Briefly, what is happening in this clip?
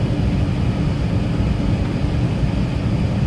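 Steady low rumble inside the cabin of an Airbus A380 as it taxis.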